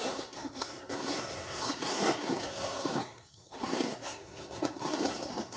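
Metal dog bowl full of kibble scraping and rattling on the floor as a dog paws at it: a continuous rasping that pauses briefly about three seconds in.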